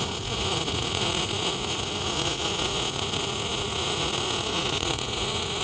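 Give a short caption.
CO2-shielded MIG welding arc, solid ER70S-6 wire, running one continuous bead pushed forehand: a steady sizzling hiss.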